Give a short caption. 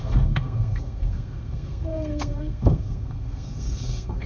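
Car cabin noise while driving: a steady low rumble of engine and road.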